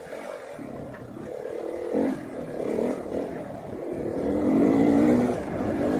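2018 KTM 500 EXC's single-cylinder four-stroke engine revving and easing off over and over as the enduro bike is ridden, its pitch rising and falling. It is loudest about four to five seconds in.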